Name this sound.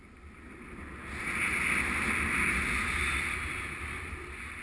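wind noise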